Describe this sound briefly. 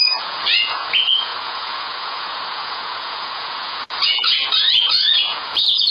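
Common linnet singing: several long phrases of fast, varied twittering, with short pauses between them.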